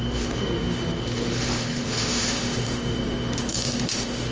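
Clear plastic bag crinkling and lettuce leaves being pulled and torn by hand, with a few sharp crackles near the end, over a faint steady hum.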